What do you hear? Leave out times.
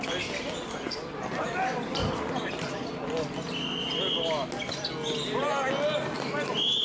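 Floorball play: plastic sticks clacking against the ball and court.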